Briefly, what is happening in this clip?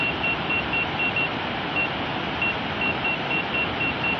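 Drone flight app's obstacle-proximity warning.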